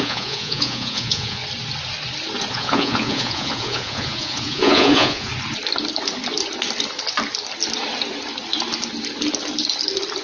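Batata vadas, gram-flour-battered potato balls, deep-frying in hot oil: a steady sizzle with many small crackling pops. A brief louder noise comes about four and a half seconds in.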